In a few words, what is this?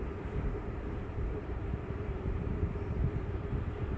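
wind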